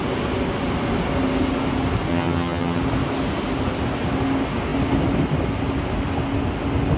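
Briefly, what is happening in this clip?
A KTX high-speed train running along the platform, its wheels giving a high hiss and squeal.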